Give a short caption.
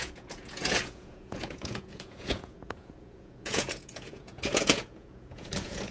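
Aluminium foil lining an air fryer basket crinkling and rustling as chicken nuggets are pushed around on it, in irregular bursts with a few light clicks.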